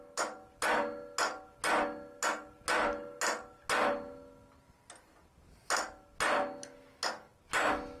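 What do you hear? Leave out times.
Ball-peen hammer striking a mild steel rivet setter on a hot, MAP-gas-heated rivet set in a steel plate on a railroad-rail anvil.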